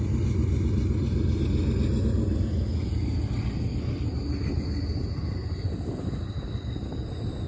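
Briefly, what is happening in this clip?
Amtrak passenger train passing close by, led by a GE P42 diesel and a Siemens ALC-42 diesel-electric locomotive.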